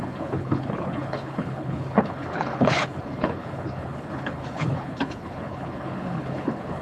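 Small fishing boat drifting at sea: water slapping and knocking against the hull at irregular moments over a steady low hum, with one louder splash about two and a half seconds in.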